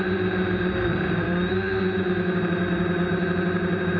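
Quadcopter's electric motors and propellers whining steadily, recorded close up by the camera on the airframe, the pitch wavering briefly about one and a half seconds in.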